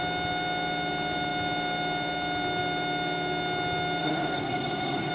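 Steady in-flight drone of a Cessna 172's engine and propeller in the cabin, with a steady whine over it.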